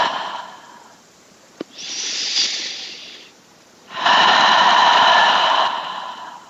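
A woman breathing slowly and deeply while holding a Pilates side plank. One breath out fades away, a quieter breath in comes about two seconds in, a longer, louder breath out about four seconds in, and another breath in near the end.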